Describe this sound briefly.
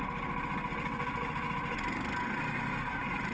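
Mini swamp buggy's engine running steadily under way through shallow marsh water, with the large tyre churning and splashing the water alongside.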